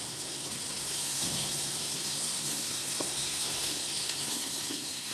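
Tofu and meatball skewers sizzling steadily on a hot ridged grill pan as more skewers are laid down.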